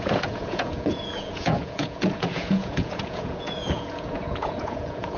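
A landed bass and the landing net knocking and thumping against the deck of a bass boat as the fish is brought aboard and handled: a quick run of sharp knocks, the loudest about one and a half seconds in, then it settles.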